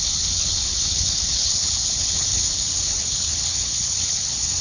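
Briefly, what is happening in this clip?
A chorus of summer cicadas buzzing loud and steady from the trees, one continuous high-pitched drone. A low rumble runs underneath.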